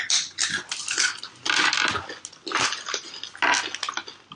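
Two people crunching and chewing hard-shelled coated peanuts, an irregular run of crackling crunches.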